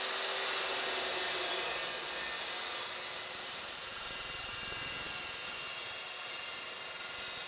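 Evolution S355CPLS 14-inch dry-cut metal chop saw running at full speed with a steady high whine as its carbide-tipped blade cuts through rectangular steel tubing. The cutting noise swells about halfway through.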